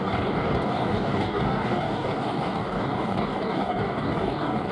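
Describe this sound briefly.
WDM3D ALCO diesel locomotive's engine running.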